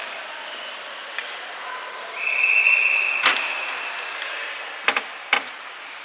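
Ice hockey rink: a referee's whistle blown in one steady blast of about a second and a half, with a sharp crack during it and two more sharp knocks of sticks and puck shortly after, over the rink's constant background noise.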